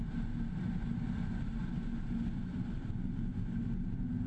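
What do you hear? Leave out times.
Mazda2's four-cylinder engine pulling hard on track, its pitch rising and falling with the throttle and corners. Heard from inside the cabin as a steady, loud drone mixed with road noise.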